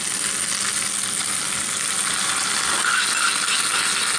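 Hot tempering oil with mustard seeds, urad dal and curry leaves sizzling as it is poured from a small tadka pan into coconut chutney. From about three seconds in it crackles more, as a spoon scrapes the last of the tempering from the pan.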